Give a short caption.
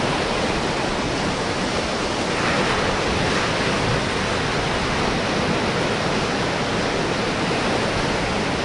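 Surf breaking on a rocky reef, a steady, even rush of ocean wash with no distinct single waves standing out.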